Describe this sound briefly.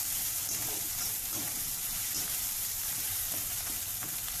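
Green chilli, cumin and garlic paste sizzling in hot oil in a steel kadhai, stirred with a metal spatula that clicks and scrapes against the pan now and then.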